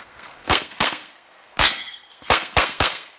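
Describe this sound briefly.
Pistol shots fired in rapid strings: single shots and quick pairs, with short pauses between strings.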